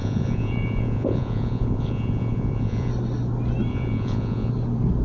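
A cat meowing through a closed glass door, begging for food: several short meows, each rising then falling in pitch, about a second and a half apart.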